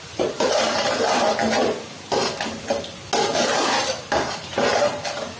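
A slotted metal spoon scraping and stirring a wet masala of tomatoes and spices in oil around a metal cooking pot, in repeated strokes about a second apart.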